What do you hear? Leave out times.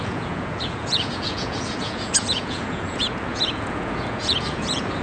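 Small birds chirping in short, high calls scattered over a steady background hiss.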